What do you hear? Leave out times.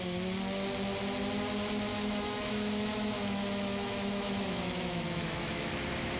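Brushless motors and propellers of an Armattan FPV quadcopter heard through its onboard camera's microphone.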